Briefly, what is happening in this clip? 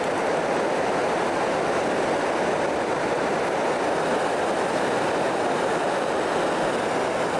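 Steady rushing of a fast river running over rocky rapids.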